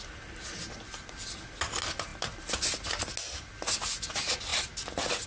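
Small ABS plastic camping lantern being handled and twisted apart in the hands: plastic rubbing and scattered light clicks, sparse at first and busier from about one and a half seconds in.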